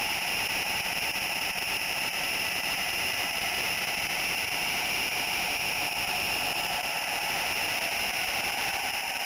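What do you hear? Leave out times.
H0-scale model train's electric motor and gearing whining steadily, heard very close from a camera riding on the train as it runs along the track.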